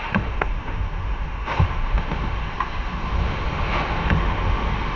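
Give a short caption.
Riding a motorcycle in road traffic: steady engine and road noise.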